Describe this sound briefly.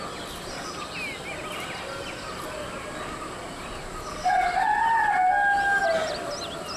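Cattle mooing over birdsong.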